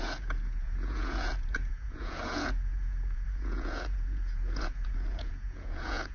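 Fingers pressing and squeezing into a tub of powdered cornstarch, giving about eight squeaky crunches, roughly one a second.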